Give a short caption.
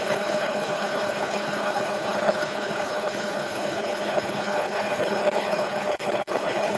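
Helicopter turbine and rotor noise heard from inside the cabin: a steady, even drone with a thin high whine running over it.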